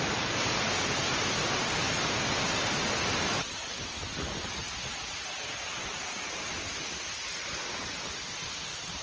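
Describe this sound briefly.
Moul Falls waterfall roaring with a loud, steady rush of falling water.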